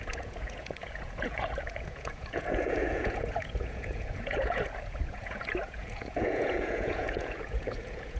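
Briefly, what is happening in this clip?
Breathing of a swimmer wearing an underwater camera, heard muffled through the water.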